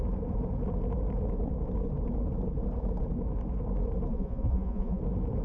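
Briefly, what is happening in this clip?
Loud, steady rumble of wind on the camera and 700x40C Maxxis Rambler tubeless tyres rolling over a gravel road, on a gravel bike at speed on a downhill.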